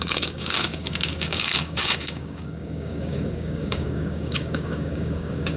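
Foil wrapper of a trading-card pack crinkling and tearing open for about the first two seconds, then only a low steady hum with a few faint ticks as the cards are handled.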